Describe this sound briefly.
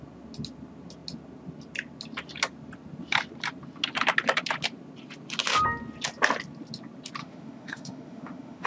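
Irregular clicking and tapping of a computer mouse and keyboard.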